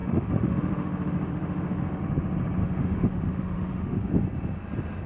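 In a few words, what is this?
diesel locomotive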